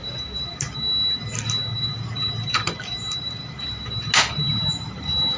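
Stranger PBT-1000 power amplifier being switched on through a series bulb: a sharp click about four seconds in, with lighter clicks before and after, over a faint steady high whine and low hum.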